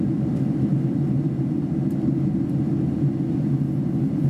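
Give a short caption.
Steady, even roar inside the cabin of a Boeing 767-300 airliner in flight, made up of engine and airflow noise, deepest in the low register.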